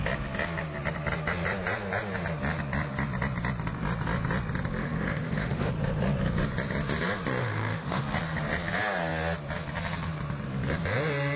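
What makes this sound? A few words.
moped engine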